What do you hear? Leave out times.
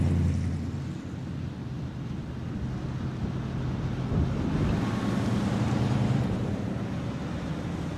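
Classic cars and hot-rod trucks driving slowly past one after another, a steady low engine sound under road noise.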